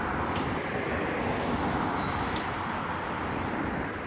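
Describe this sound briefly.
City street traffic.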